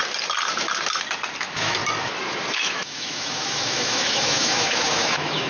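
Lumps of charcoal clinking and knocking as they are dropped into a brick forge pit. Then a hiss swells for about two seconds and stops abruptly.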